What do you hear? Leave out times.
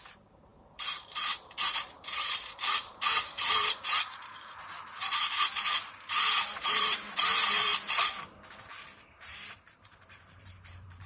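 Small hobby servo motors whirring in many short stop-start bursts as they are swung back and forth from a game controller's joystick.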